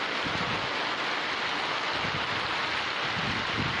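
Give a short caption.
Steady rain falling on a wet tiled rooftop terrace and potted plants.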